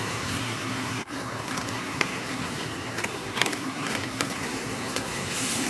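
Steady hum of a van's cabin, with scattered light clicks and crinkles as a cardboard gift box is opened and a bubble-wrapped mug is pulled out; a louder rustle of wrapping near the end.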